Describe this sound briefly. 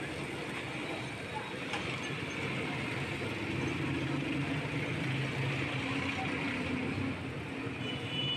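Roadside street noise: a steady hum of traffic under background chatter, with a few short, high vehicle horn toots.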